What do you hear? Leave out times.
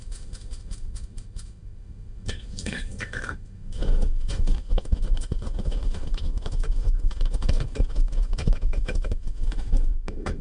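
Plastic spoon stirring a wet, gritty sugar-and-salt slime mixture in a glass bowl, with many small scrapes and clicks against the glass over a steady low hum.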